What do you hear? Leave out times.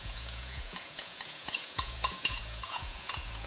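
Ground beef with onion and sweet peppers sizzling in a frying pan while being stirred with a spoon as sauce is worked in, with many short clicks of the spoon against the pan.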